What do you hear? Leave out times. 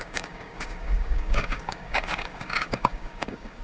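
Plastic treat bag crinkling as it is handled and opened, with small dry biscuit treats rattling into a clear plastic tub and the tub's plastic lid clicking into place.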